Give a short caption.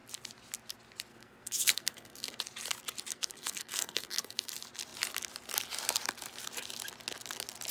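A foil-lined Panini Revolution basketball card pack being torn open and its wrapper crinkled as the cards are pulled out.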